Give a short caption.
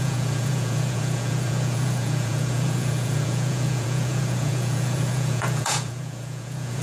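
A steady low hum throughout.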